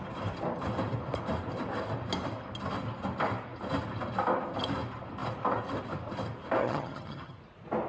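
Drum of a Miele Professional PW 6065 Vario commercial washing machine tumbling wet laundry during the last rinse. The load drops and swishes in the drum about once a second, with light clicking and rattling in between.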